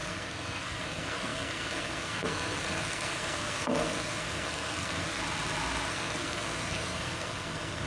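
Keerai greens frying without oil in a kadai: a steady sizzle, with a spoon knocking sharply against the pan once about three and a half seconds in and more faintly once a little earlier.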